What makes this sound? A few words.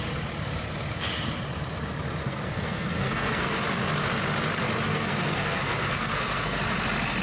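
excavator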